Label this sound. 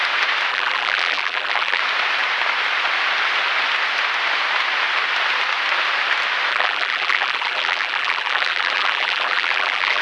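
rain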